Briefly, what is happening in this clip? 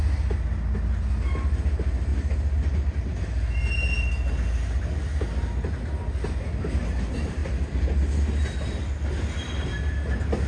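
Freight train cars rolling past.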